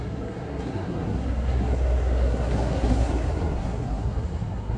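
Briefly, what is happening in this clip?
A motor vehicle passing along the street.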